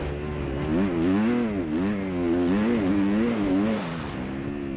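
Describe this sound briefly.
Motocross bike engine heard from the rider's helmet camera, revving up and falling off over and over as the throttle is opened and closed.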